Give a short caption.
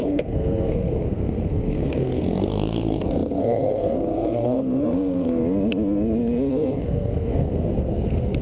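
Motocross bike engine heard from on the bike, revving up and falling back again and again as the rider accelerates, shifts and backs off around the track.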